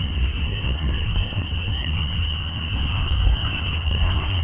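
Steady chorus of night insects, a continuous high buzzing trill that does not let up, with a faint low rumble underneath.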